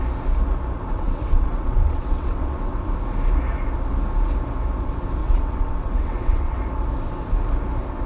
Sound effects > Objects / House appliances
FOLYMisc-Blue Snowball Microphone, CU Hair, Brush Nicholas Judy TDC
hair, Blue-Snowball, Blue-brand, foley, brush